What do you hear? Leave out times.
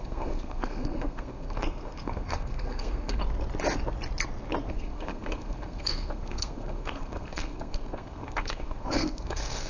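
Close-up chewing and biting of a soft, filled mochi pastry, with many small sharp mouth clicks.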